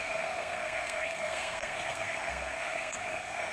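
Steady chorus of frogs calling at night, many overlapping calls that blend into a constant sound. Two short faint clicks come through about one and a half and three seconds in.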